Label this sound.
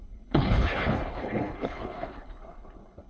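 shotgun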